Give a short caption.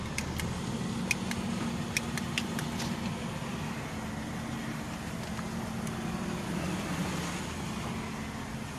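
A car engine running steadily, heard from inside the cabin as an even low hum.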